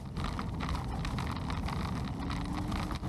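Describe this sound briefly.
Car interior and road noise while driving: a steady rush of engine, tyre and wind noise.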